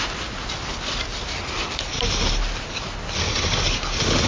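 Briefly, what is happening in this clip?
Bow drill in use: a spruce spindle spinning and rubbing in a spruce fireboard as the bow is sawed back and forth.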